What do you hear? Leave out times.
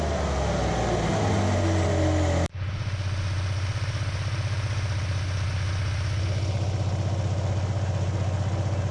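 Ford F-150 engine heard from the engine bay through the stock factory air intake, idling and revved in a series of short blips that rise and fall.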